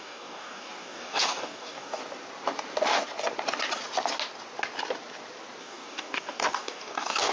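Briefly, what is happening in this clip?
Handling noise from a plastic case of precision screwdrivers: scattered clicks and rattles as the case is handled and a small screwdriver is picked out, in a few clusters with quiet gaps between.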